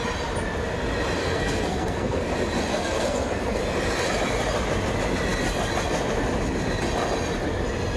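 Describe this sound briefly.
A Norfolk Southern freight train passing close by at speed.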